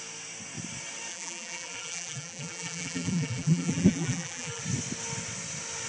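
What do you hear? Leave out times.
Remote-control model helicopter flying.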